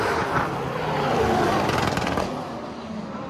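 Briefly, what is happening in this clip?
Drift cars' engines revving hard and gliding in pitch as they slide past, over a hiss of tyre noise.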